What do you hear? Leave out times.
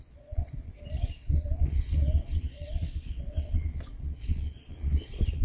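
Birds calling.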